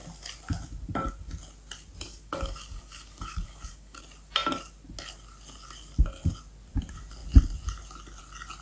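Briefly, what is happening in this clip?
Spatula stirring melted butter and sugar in a bowl: a run of irregular scrapes and taps against the bowl.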